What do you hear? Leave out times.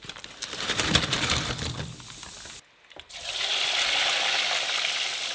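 Cardboard box and plastic wrap of frozen nuggets crinkling and tearing, with knocks of pans set on a glass hob and a few short beeps from its touch controls.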